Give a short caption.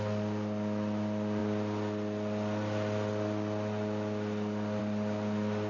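Seaplane's propeller engines at takeoff power, heard from inside the cabin.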